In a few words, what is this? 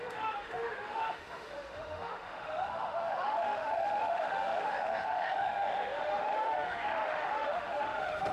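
crowd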